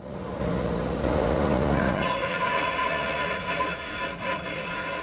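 Somar bench grinder running, its wheel grinding the cut end of a steel M10 threaded rod: a rough grinding noise over the motor's steady hum, loudest about one to two seconds in, then easing off.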